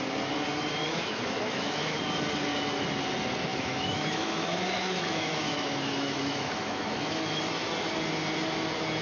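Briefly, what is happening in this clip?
Engines of tree-felling machinery, a hydraulic excavator with a felling head and chainsaws, running without a break. Their pitch keeps wavering up and down as they rev and ease off.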